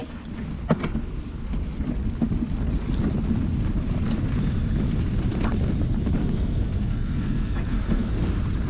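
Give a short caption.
Wind noise buffeting the microphone of a handlebar-mounted camera on a mountain bike, over the low rumble of the bike rolling on a rough dirt trail, with a few sharp knocks and clicks from the bike jolting over bumps.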